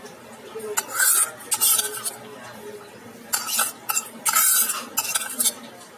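A metal spoon scraping soft butter out of a small bowl and knocking against the bowls, with several sharp clinks and two longer scrapes.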